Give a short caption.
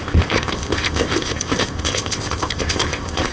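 Irregular small metallic clicks and clinks of a bolt and washer being worked by hand into a steel step-rail mounting bracket, over a steady low rumble.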